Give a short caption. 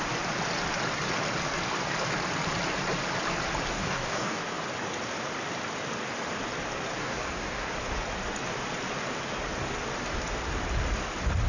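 Creek water rushing steadily over rocks in a shallow riffle, a continuous even wash.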